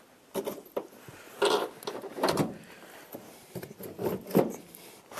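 The sheet-metal access door on a Central Boiler Classic Edge 350 outdoor wood boiler being handled and swung open. It makes an irregular string of scrapes, rubs and knocks.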